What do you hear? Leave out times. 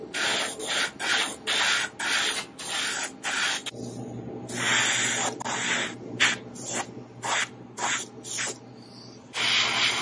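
Siphon-feed airbrush spraying paint.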